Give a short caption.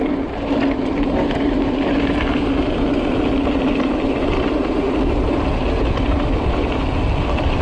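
Mountain bike riding downhill on a rough track: continuous tyre rumble and wind noise on the microphone.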